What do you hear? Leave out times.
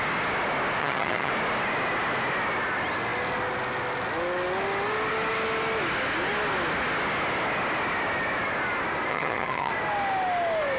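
Steady rush of wind and propeller noise picked up by a camera riding on a flying model aircraft.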